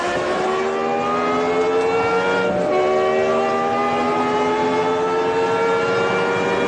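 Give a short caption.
BMW E60 M5's 5.0-litre V10 engine pulling hard under full throttle, heard from inside the cabin.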